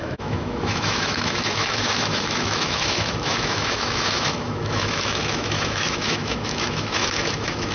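Plastic cling film crinkling and crackling as it is pulled and folded over by hand. It starts about half a second in, with a brief lull around the middle.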